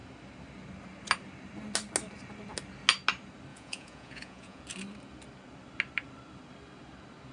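Scattered sharp clicks and taps of kitchen handling, about ten in all and most of them in the first two thirds: eggs being cracked, eggshells and a spoon knocking on a wooden cutting board.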